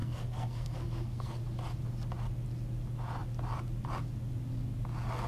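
Short scratchy strokes of a white sketching tool drawn across a stretched canvas, coming in quick runs, with a few louder strokes in the middle and near the end. A steady low hum runs underneath.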